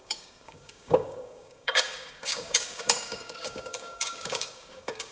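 Metal axle nut being spun by hand onto the threaded rear wheel axle of an electric scooter: a dull knock about a second in, then a run of irregular small metallic clicks and clinks.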